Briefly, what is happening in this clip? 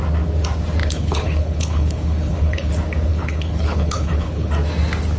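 A young Rottweiler mouthing and nibbling a person's fingers, with faint scattered clicks of teeth over a steady low room hum.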